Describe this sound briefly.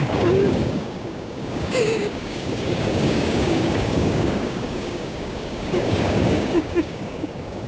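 Sea surf breaking and surging with wind. Over it a woman is crying, with short sobbing cries several times over.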